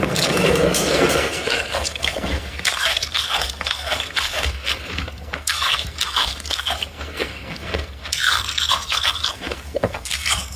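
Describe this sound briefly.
Freezer frost being bitten and chewed: many short crunches in quick succession.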